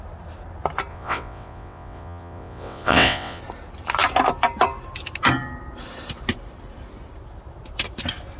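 Handling noise of metal parts: a cluster of sharp clicks, knocks and rattles, the loudest a knock about two and a half seconds in, with a brief metallic ring near the middle and a couple more clicks near the end.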